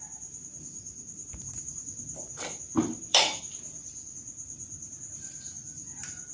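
A cricket's continuous high-pitched trill, with two sharp clicks about three seconds in as a knife cuts cauliflower into a steel bowl.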